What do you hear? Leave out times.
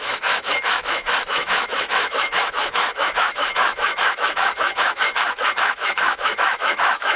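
Silky BigBoy 2000 folding pull saw, its 14-inch blade cutting a three-inch log in quick, even back-and-forth strokes that bite mainly on the pull stroke.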